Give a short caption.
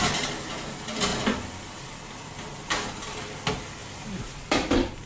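Vegetables frying in oil in a pan, a steady sizzle, with a utensil stirring and knocking sharply against the pan several times.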